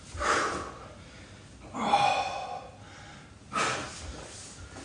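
A man's heavy breathing from exertion during a walkout stretch: three hard exhalations about one and a half seconds apart, the middle one voiced like a sigh.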